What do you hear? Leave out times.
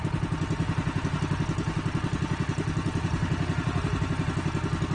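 Small engine of a motorized outrigger fishing boat running steadily, a fast, even pulsing beat that stays unchanged throughout.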